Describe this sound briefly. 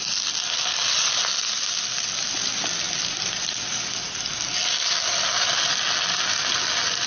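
Potato slices sizzling in a hot cast iron skillet.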